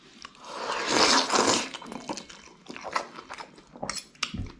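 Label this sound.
eating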